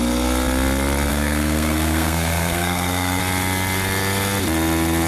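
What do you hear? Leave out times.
Onboard sound of a 300-class superstock race motorcycle's engine revving high, around 10,000 to 13,000 rpm.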